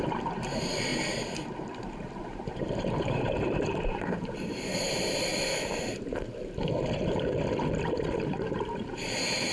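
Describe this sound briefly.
Scuba diver breathing through a regulator underwater: a short hissing inhale.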